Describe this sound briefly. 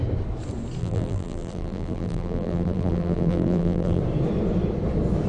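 Interior running noise of a Class 707 Desiro City electric multiple unit under way: a steady low rumble of wheels on track.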